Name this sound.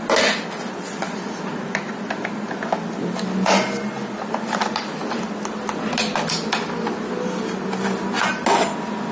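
plastic bag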